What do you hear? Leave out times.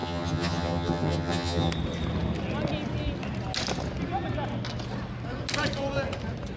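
Ball hockey in play: scattered sharp clacks of sticks hitting the ball and the ball striking the court and boards, over voices of players and spectators calling out.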